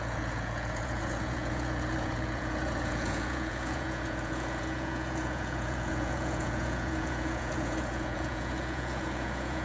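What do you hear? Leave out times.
Luzhong LZ504B 50 hp four-wheel-drive diesel tractor running steadily while a rear rotary tiller churns grass turf into soil.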